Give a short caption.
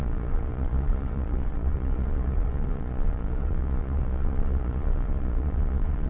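Car driving along a paved road, heard from inside the cabin: a steady, deep rumble of engine and tyre noise.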